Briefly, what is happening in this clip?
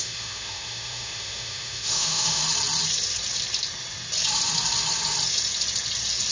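Kitchen faucet running steadily into the sink while the water is adjusted down from too hot.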